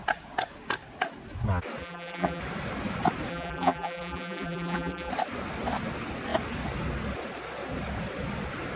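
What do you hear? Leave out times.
Cleaver chopping on a wooden chopping board.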